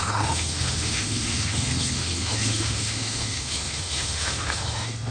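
Tap water running steadily and faintly into a bathtub.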